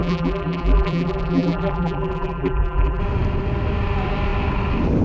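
A scooter running steadily along, with a constant whine of several even tones over a heavy rumble of wind and road noise on the microphone.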